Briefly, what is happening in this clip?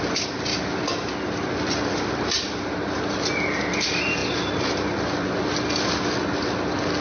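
Plastic-wrapped grill parts being handled, giving a few sharp clicks and knocks, over a steady background hiss with a low hum. A bird chirps briefly a couple of times.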